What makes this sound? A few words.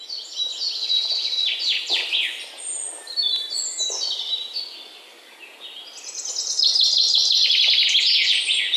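songbird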